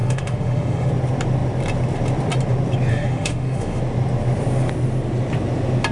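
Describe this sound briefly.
Steady low machine hum from commercial refrigeration equipment, with scattered light clicks and taps from the freezer door and tubes being handled.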